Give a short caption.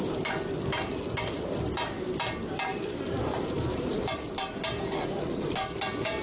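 Aloo tikki potato patties frying in oil on a large flat griddle, sizzling steadily. Metal tongs clack against the griddle in quick irregular runs of clicks as the patties are pressed and broken up.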